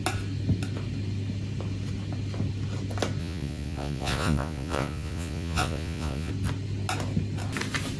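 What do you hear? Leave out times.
Scattered light clicks and taps of kitchen utensils against dishes.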